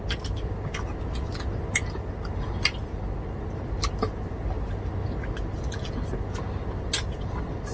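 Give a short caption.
Close-up eating sounds of two people chewing grilled pork belly, squid and rice by hand: faint, irregular wet clicks and smacks of chewing.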